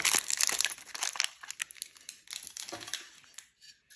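Packaging crinkling and rustling as parts are lifted out of a foam-lined cardboard box, with light clicks of plastic parts. Dense for about a second, then thinning to scattered crackles and dying away near the end.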